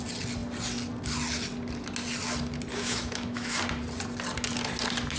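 Paper label being peeled and torn off a cardboard crescent-roll dough can, an uneven run of ripping and rustling that grows sharper and more crackly near the end.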